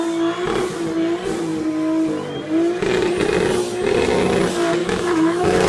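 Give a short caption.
Pickup truck's engine held at high revs during a spinning burnout.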